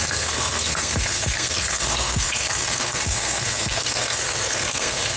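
Whole flour-dredged blacktail snapper (toau) shallow-frying in hot oil in a pan: a steady sizzle with scattered pops and crackles.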